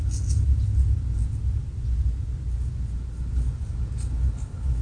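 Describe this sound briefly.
Fingernails and a fine-toothed plastic comb scratching a dry, flaky scalp between locs, lifting dandruff.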